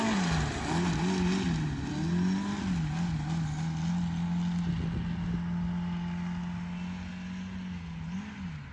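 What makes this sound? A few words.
snowmobile engine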